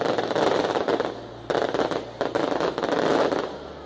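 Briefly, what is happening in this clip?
Fireworks going off at close range.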